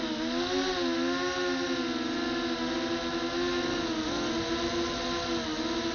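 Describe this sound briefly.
FPV quadcopter's brushless motors and propellers whining steadily, heard from the onboard camera.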